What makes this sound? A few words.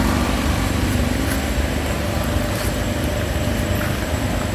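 vehicle engine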